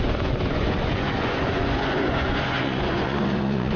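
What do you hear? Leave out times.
Helicopter flying, a loud, even engine and rotor noise with a steady low hum.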